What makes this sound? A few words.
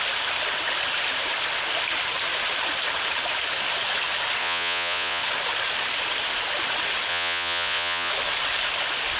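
stream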